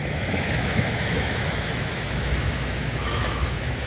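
Steady rushing noise of surf and wind, with an uneven low rumble from wind buffeting the phone's microphone.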